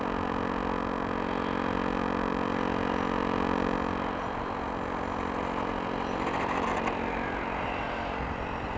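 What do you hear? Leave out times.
Electric motor and propeller of an Aerodrome RC Fokker model biplane running at a steady pitch under power for the take-off run and climb.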